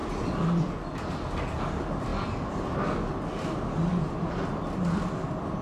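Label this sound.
tram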